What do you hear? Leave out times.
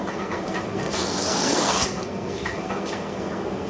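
Plastic courier mailer rustling as it is pulled off a cardboard box.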